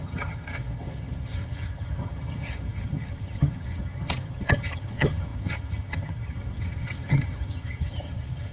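A knife cutting a watermelon into slices: soft crunches and scrapes of the blade through the rind, with light knocks, and two sharp knocks about half a second apart just past the middle.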